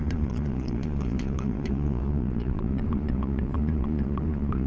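Steady low drone of an airliner cabin in flight, with a quick, even train of soft clicks, about four or five a second, on top.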